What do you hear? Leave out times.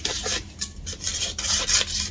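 Scissors cutting a sheet of paper into slips: a run of short, irregular snips with paper rustling between them.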